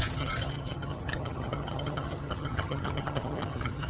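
Hens pecking at grain feed in a bowl: faint, irregular ticks over a low steady rumble.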